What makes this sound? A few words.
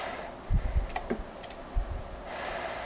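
computer mouse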